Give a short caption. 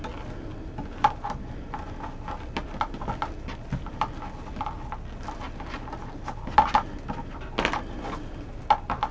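Plastic deco mesh being pulled and scrunched through a wire wreath frame: light rustling with irregular small crackles and clicks, a few sharper ones.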